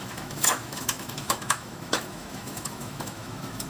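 A run of sharp clicks and light taps of metal and plastic as a roller blind's end and its wall bracket are handled and fitted together, the loudest one under a second in.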